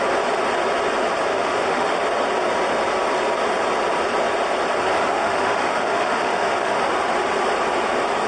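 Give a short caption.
Steady rushing cockpit noise of an Airbus A300-600R in flight.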